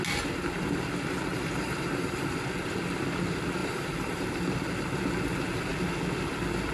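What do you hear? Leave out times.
Vegetable gravy simmering in a steel wok, a steady low hiss.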